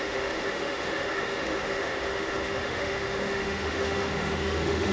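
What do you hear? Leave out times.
Steady drone of factory machinery holding several fixed tones.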